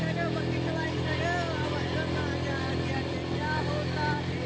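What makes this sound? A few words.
ATV engine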